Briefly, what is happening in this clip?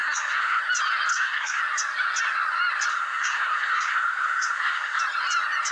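A large flock of greater white-fronted geese calling continuously, many voices overlapping in a busy honking chorus as they gather at their roost.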